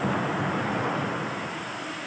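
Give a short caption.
Boeing 777 door escape slide inflating.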